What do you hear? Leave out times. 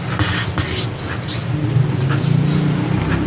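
A 14 cm square of origami paper being handled and folded by hand: faint, irregular crisp rustles and crackles as the sheet is lifted and turned, and rubbing as fingers press along the creases.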